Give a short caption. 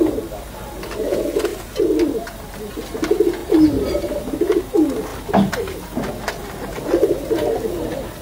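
Domestic pigeons cooing, a steady run of low coos one after another. There is a single sharp knock late on.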